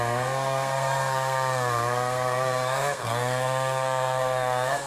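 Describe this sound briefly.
Stihl 070 two-stroke chainsaw running at high revs under load, ripping a log lengthwise into planks.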